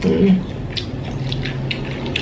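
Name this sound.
snail shells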